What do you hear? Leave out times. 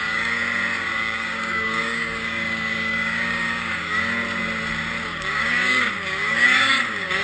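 Ski-Doo Summit 800 snowmobile's two-stroke twin engine running hard.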